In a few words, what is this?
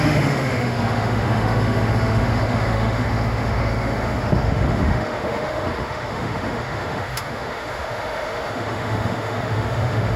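tractor engine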